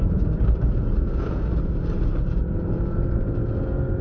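Inside the cabin of a Subaru rally car at speed: its turbocharged flat-four engine running hard under heavy road and tyre rumble, its pitch climbing slightly in the second half as the car accelerates.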